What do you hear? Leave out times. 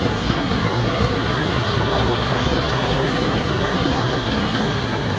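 Diesel locomotive engine running with a steady low drone as the train rolls slowly into a station platform.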